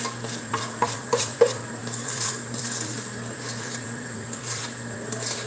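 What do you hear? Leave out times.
A kitchen utensil clinking and scraping against a bowl as thick batter is scraped out into a baking pan.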